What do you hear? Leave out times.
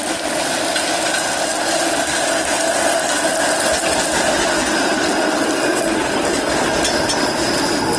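TTC Flexity Outlook streetcar running past, a steady rumble with held electric whining tones.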